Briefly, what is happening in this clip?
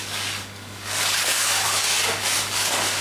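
Small hard clicks and a rustling scrape of plastic and fingers as the PIR sensor's circuit board is handled and pressed back into its plastic wall-mounted base.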